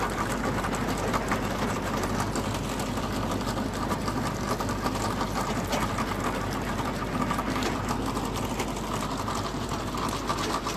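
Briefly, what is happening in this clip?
Tractor engine running steadily under load, driving a Delta chain trencher whose digging chain cuts a narrow trench through soil.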